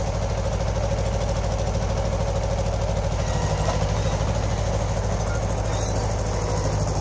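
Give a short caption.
Small 1990 crawler dozer's two-cylinder diesel engine running steadily with a fast, even knocking beat, working as the dozer pushes gravel and raises its blade.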